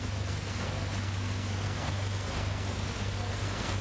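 Bateau-mouche tour boat's engine running with a steady low hum, under a continuous rush of wind and water.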